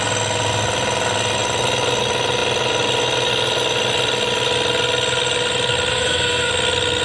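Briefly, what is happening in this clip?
Vertical milling machine running steadily.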